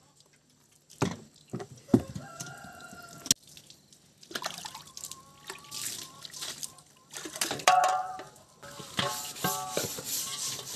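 A rooster crows twice, about two seconds in and again past the middle, with a few short clucks, and there are some sharp knocks early on. In the last few seconds water splashes as it is poured out of a pail and a large metal basin onto the ground.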